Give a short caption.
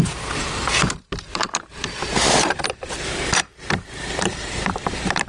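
A hand working the metal latch and slide bolt of a wooden gate: a string of sharp clicks and metal rattles.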